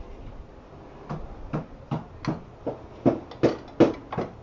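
A utensil knocking and scraping against a frying pan as food is served out of it onto a plate: a run of sharp knocks, about two a second, loudest near the end.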